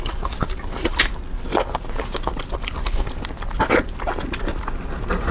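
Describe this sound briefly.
Close-miked eating: crawfish shells cracking and being peeled, with biting and chewing.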